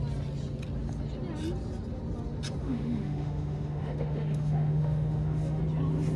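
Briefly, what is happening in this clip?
Cabin sound of an Airbus A321neo with Pratt & Whitney geared turbofans running, heard from inside during engine start and taxi.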